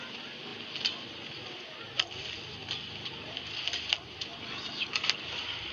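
Badminton rackets striking the shuttlecock back and forth in a rally: a sharp crack about every second, over a steady arena hiss.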